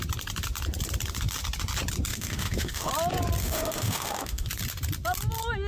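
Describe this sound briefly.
Ground fountain firework spraying sparks.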